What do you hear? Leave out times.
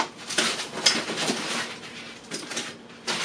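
Off-camera rummaging through photo gear: irregular knocks, clatter and rustling as things are handled and moved.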